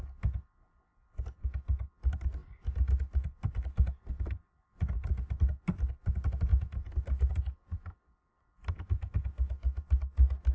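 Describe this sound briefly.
Computer keyboard being typed on in five quick runs of keystrokes with short pauses between them; the keystrokes are loud and land with a dull knock.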